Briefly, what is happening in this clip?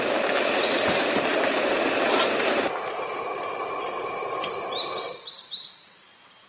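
Instant ramyeon boiling hard in a camping pot.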